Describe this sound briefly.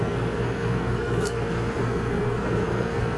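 Steady mechanical hum, like a small fan or motor, under light scattered clicks and taps of the soldering iron and small metal parts while a buzzer speaker is desoldered from its bracket.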